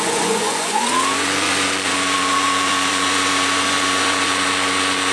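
Kobalt 40-volt brushless cordless electric lawn mower starting: the motor and blade spin up with a rising whine over about the first second and a half, then run at a steady pitch with a hum and a rush of noise.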